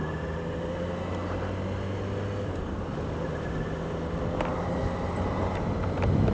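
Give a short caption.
Motorcycle engine running while riding in town traffic, its pitch rising slowly and the level building, under steady wind and road noise. A couple of brief clicks come late on.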